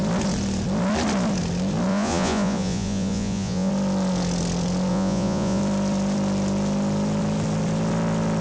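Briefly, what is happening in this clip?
Ferrari F430's 4.3-litre V8 breathing through a very loud Capristo aftermarket exhaust, revved hard again and again in quick blips that rise and drop sharply.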